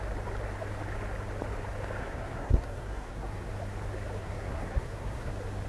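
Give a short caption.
Steady hiss and low hum of an old optical film soundtrack, the hiss slowly swelling and fading.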